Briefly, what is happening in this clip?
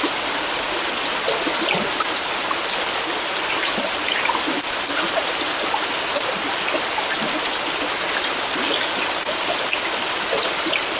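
Steady rain: an even hiss with many single drops ticking through it, and now and then a louder drip.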